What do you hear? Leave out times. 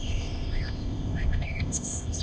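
Many songbirds chirping and trilling in repeated bursts over a low rumble and a faint steady hum.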